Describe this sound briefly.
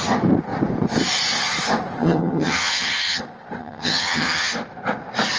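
Steam locomotive working a train.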